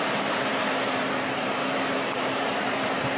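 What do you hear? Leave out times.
Desktop PC with its side panel off, running: its cooling fans whir steadily with a faint hum.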